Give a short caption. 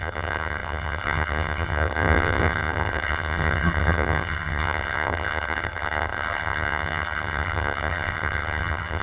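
Stream water running and gurgling steadily, with a continuous rushing close to the microphone and some steady high tones above it.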